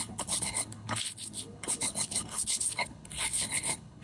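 Stone pestle grinding against a flat stone cobek mortar, crushing coarse salt and chilies into a spice paste. The scraping strokes come about three a second, with one sharper knock about a second in.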